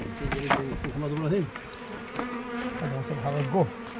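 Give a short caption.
Honeybees buzzing around their opened nest as the comb is taken out, a droning hum that wavers in pitch. Scattered knocks and rustles from handling come through it.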